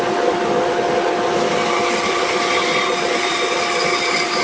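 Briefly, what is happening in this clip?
Rikon bandsaw with a variable-speed DVR motor running steadily, its 6-tooth skip blade cutting a 2x4 wood blank, under the constant hum of dust extraction drawing through the saw's hose.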